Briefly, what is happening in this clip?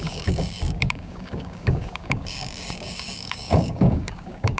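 Conventional fishing reel being cranked in short spells of whirring while a fish is fought on a bent rod, with scattered clicks.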